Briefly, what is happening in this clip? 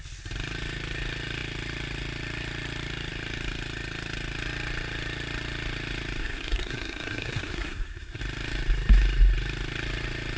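Dirt bike engine running as it is ridden along a rough trail, the throttle easing off briefly several times and picking up again, with loud low thumps through the ride.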